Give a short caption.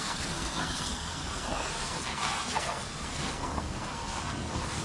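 Pressure washer jet spraying water over a car's engine bay and bodywork, a steady loud hiss of spray.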